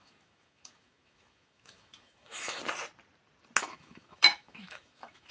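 Eating pelmeni with sour cream from a spoon: a short wet mouthful sound, then a spoon clinking against a china plate several times, one clink ringing louder than the rest.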